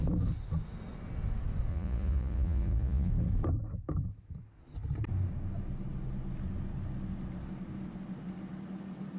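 Low rumbling camera-handling noise, then after a short drop-out about four seconds in, a steady low hum, likely from the running desktop computer.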